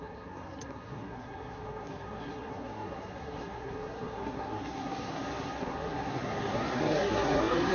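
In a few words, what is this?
train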